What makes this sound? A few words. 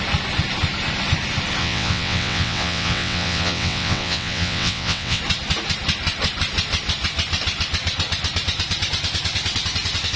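engine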